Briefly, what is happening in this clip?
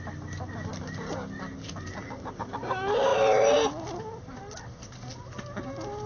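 A flock of hens clucking and murmuring as they peck at a hanging cabbage.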